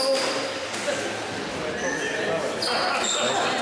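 Racketball play on a squash court: a ball thud about a second in, short high squeaks of shoes on the wooden floor, and voices, all echoing in the enclosed court.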